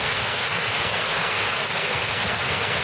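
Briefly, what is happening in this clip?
Heavy rain and hail driven by a strong south wind, a steady dense hiss.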